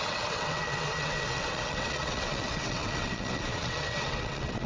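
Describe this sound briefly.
Airbus A320's jet engines whining at taxi power as the airliner rolls past and turns away onto the runway. A steady high whine runs throughout.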